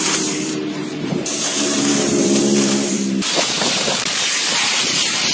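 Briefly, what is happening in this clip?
Small gas engine of lawn-care equipment running, a steady hiss of cutting or blowing over the engine's hum, changing abruptly a few times.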